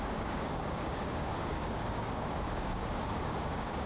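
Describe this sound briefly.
Steady low rumble of a river boat's engine under way, with wind noise on the microphone.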